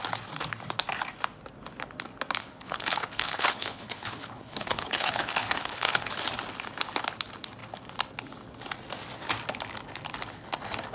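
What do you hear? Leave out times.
Plastic pouches of hair-removal wax beads crinkling and rustling in irregular bursts as hands lift and handle them inside a cardboard box.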